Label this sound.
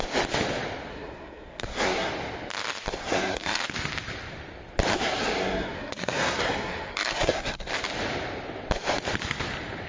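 fireworks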